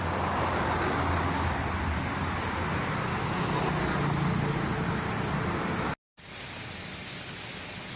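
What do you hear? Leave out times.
Road traffic beside a busy street, with a low engine rumble swelling and fading as a heavy vehicle passes.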